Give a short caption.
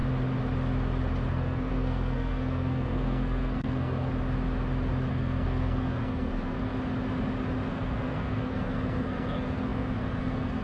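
Asphalt paver's diesel engine running steadily close by, a constant hum over a low rumble.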